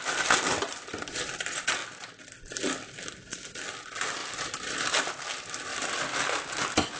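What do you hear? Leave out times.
Plastic instant-noodle seasoning sachets crinkling and rustling as they are torn open and squeezed out over a bowl, with a few sharp clicks.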